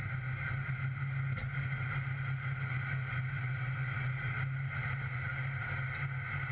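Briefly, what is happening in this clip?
Competition pulling tractor's big engine idling with a deep, steady drone.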